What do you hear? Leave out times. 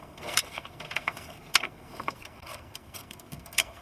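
Irregular plastic clicks, knocks and rattles from handling a car radio pulled out of the dash and unplugging its wiring harness connectors.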